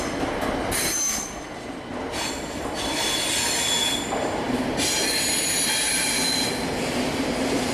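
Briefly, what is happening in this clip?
RegioJet passenger coaches, hauled by a class 1142 electric locomotive, rolling slowly through the station trackwork.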